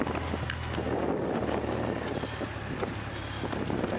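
Wind buffeting a moving camera's microphone: a steady low rumble with a rough rustling haze over it.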